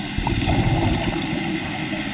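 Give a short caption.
Scuba diver breathing through a regulator underwater.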